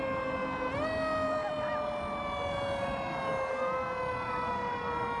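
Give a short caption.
Fire truck siren sounding repeatedly. Each time it swoops up quickly.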